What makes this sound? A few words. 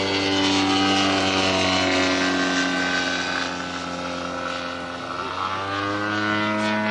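model airplane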